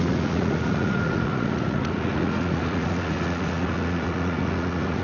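Clash 200's fuel-injected engine running at a steady cruise, with rushing wind and road noise over it.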